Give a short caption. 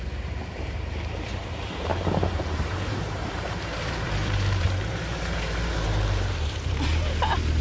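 Mitsubishi Pajero 4WD driving through a shallow creek crossing and up the dirt track toward the microphone: a low engine drone with water splashing and tyres on gravel.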